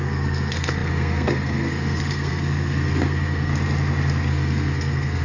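Tractor engine idling steadily with a low hum, with a few faint ticks over it.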